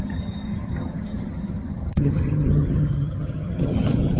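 EGO SNT2100 cordless electric snow blower running at full power in heavy wet snow: a steady motor hum under wind rumble on the microphone. About two seconds in, the sound breaks off with a click and carries on louder and more uneven.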